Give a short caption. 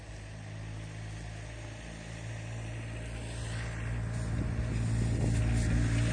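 Road traffic on a town street.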